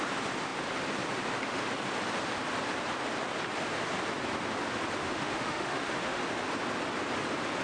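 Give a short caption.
Mountain torrent rushing and churning white through a narrow rock gorge: a loud, steady rush of water.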